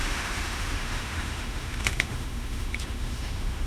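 Low background hiss of an open broadcast microphone, with a few faint clicks in the second half.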